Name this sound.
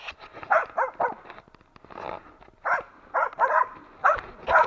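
dog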